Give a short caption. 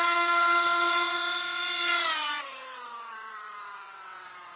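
HPI Baja 1/5-scale RC car's two-stroke petrol engine running flat out on a speed run. Its pitch climbs steadily and it grows louder as the car accelerates.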